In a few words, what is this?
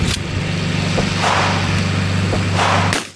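gunshot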